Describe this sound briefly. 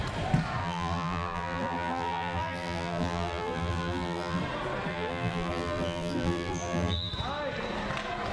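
Volleyball rally in a large indoor hall: the ball being struck by players' hands and arms.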